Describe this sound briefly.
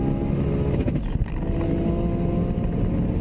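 Two high-powered cars accelerating flat out, the Bugatti Chiron's and the tuned Toyota Supra's engines heard together.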